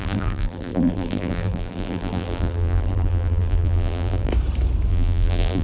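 Wind buffeting the microphone, a low rumble that grows stronger from about one and a half seconds in, with footsteps and rustling through long grass.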